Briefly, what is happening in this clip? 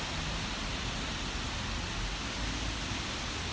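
Steady hiss of rain and car tyres on a wet multi-lane road, with the low hum of car engines passing below that comes and goes.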